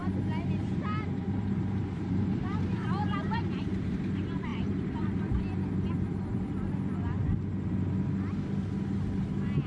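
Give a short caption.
A combine harvester's diesel engine running steadily, a low even hum.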